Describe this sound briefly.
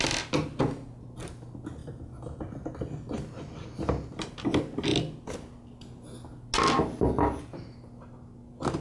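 Screwdriver backing screws out of a plastic string-trimmer handle, with irregular clicks, scrapes and small knocks as the tool and parts are handled.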